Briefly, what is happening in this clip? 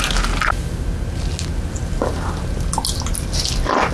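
Close-miked eating of soy-marinated raw lobster and salmon roe with rice: biting and chewing with many sharp wet clicks.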